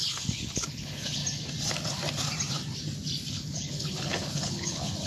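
Birds chirping faintly, with a few scattered clicks and scrapes from a plastic toy excavator being worked in sandy dirt.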